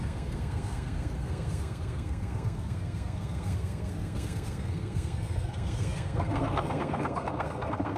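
Steady low rumble of street traffic. From about five and a half seconds in, a dense rustling clatter as flour-dusted raw potato sticks are tossed and mixed by hand in a plastic tub.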